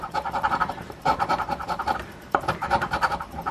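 A coin edge scraping the coating off a paper scratch-off lottery ticket in short runs of rapid back-and-forth strokes.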